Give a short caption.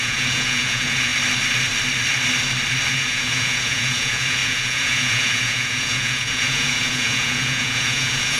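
Motorcycle engine running steadily at cruising speed on the open road.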